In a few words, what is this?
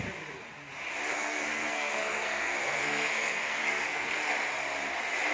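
power drill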